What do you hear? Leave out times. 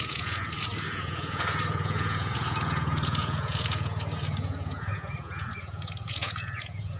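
Polythene wrapping rustling and crinkling as it is handled and tied around a branch.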